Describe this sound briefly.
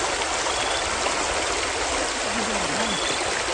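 Shallow rocky stream running over stones: a steady rush of flowing water.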